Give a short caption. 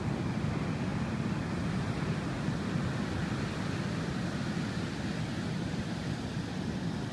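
Ocean surf of about 4–6 ft breaking and washing ashore: a steady rushing noise.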